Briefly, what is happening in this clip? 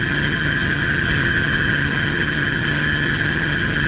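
Weight-shift microlight trike's engine and propeller running steadily in flight, holding an even pitch throughout.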